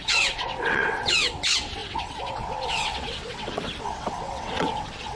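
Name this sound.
birds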